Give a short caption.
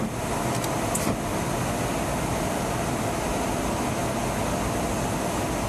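Steady roar of engines and rushing air from a large military aircraft in flight during aerial refueling.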